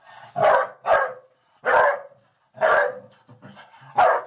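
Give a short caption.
A hunting dog barking over and over in quick runs of short barks, pausing briefly now and then, as it bays at an armadillo held in a wire cage trap.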